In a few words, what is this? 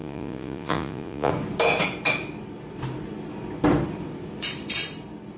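kitchenware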